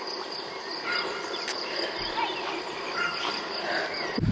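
Crickets trilling steadily in one high, even tone. Near the end a sudden loud low rumble hits the microphone.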